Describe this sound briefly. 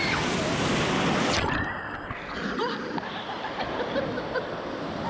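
A wave-pool wave breaking over swimmers and the camera.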